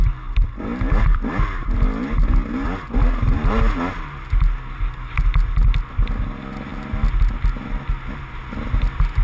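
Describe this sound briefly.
KTM enduro motorcycle engine revving up and down as the bike rides a rough, muddy trail, with frequent knocks from bumps and a low wind rumble on the microphone.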